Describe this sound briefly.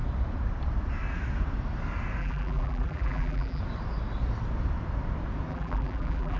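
Crows cawing.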